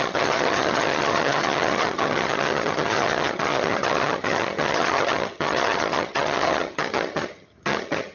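Rapid, overlapping rifle fire from a firing line of M4 carbines, dense and echoing under the range roof, thinning to a few separate shots near the end.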